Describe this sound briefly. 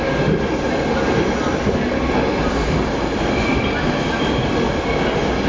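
Stockholm Metro train running through a tunnel, heard from inside the carriage: a steady loud rumble of wheels on track, with faint high wheel squeals coming and going.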